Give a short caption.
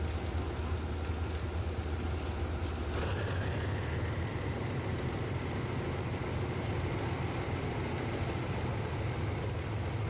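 General Electric UM12C diesel-electric locomotive's twin diesel engines running under load.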